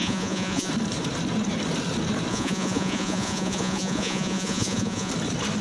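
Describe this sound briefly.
Large early-1900s Van Eecke Gheysens 'La Fourmi' stationary gas engine running steadily, with light clicking from its valve gear and oiler.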